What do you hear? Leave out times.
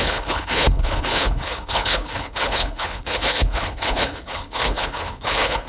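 Peeled raw potato grated on a stainless steel box grater.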